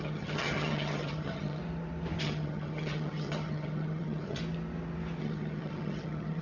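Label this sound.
handling noise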